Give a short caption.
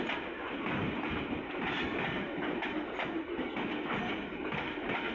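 Covered freight wagons of a slow-moving freight train rolling past close by: a steady rumble of steel wheels on rail, broken by frequent short clanks and clicks.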